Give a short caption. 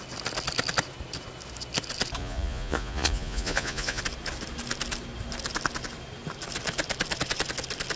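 Felting needles stabbing rapidly into a wad of wool.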